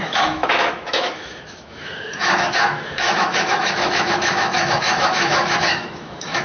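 Hand deburring tool scraping the cut end of a 3/16-inch brake line, reaming out the burr before flaring. A few short scrapes, then a steady scrape of about three seconds past the middle, then a few short strokes again.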